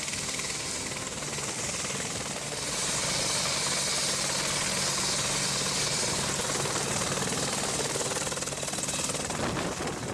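AH-64 Apache attack helicopter flying low past, its rotor beat and engine noise swelling to a peak as it passes nearly overhead about three and a half seconds in, then fading as it flies away.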